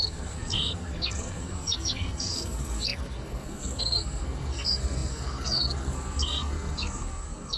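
Forest birds chirping: a dozen or so short high calls, some sliding down in pitch, spaced about half a second to a second apart, over a thin steady high tone.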